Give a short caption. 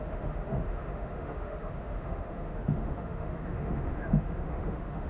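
A car's steady road and engine rumble while driving.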